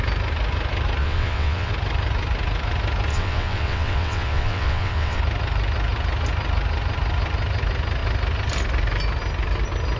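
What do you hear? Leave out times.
The 2.3-litre four-cylinder diesel engine of a 1968 International Harvester B275 tractor running steadily.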